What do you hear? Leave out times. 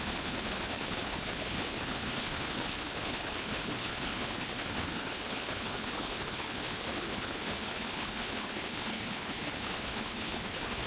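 Lego Technic motor and gear train whirring as it tilts and rotates a model car body.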